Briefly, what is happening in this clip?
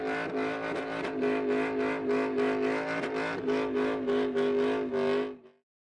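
Chevrolet Silverado pickup engine held at high revs during a burnout, with tyre hiss as the rear wheels spin.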